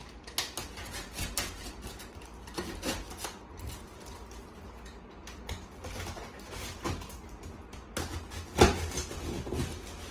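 Box cutter slicing packing tape on a cardboard box, with scattered scrapes, taps and clicks of the blade and hands on the cardboard, and one sharper knock about eight and a half seconds in.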